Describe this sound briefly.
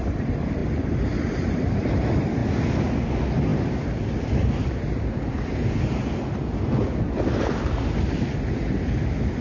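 Sea waves breaking against and washing over stone breakwater blocks: a continuous surf that swells and eases, with wind buffeting the microphone.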